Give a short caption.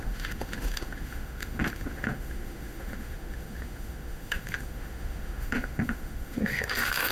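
Scattered light clicks and clinks of a plastic Blythe doll head and glass beads being handled, over a faint steady hiss.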